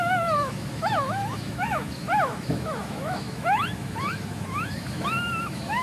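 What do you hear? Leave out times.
Newborn golden retriever puppies whimpering and crying.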